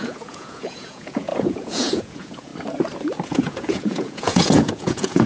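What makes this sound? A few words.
boat handling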